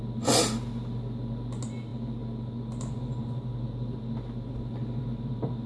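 A few faint computer-mouse clicks over the low steady hum of a running desktop PC, with one brief louder rustle about half a second in.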